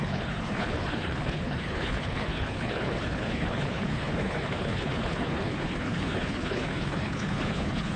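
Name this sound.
ATV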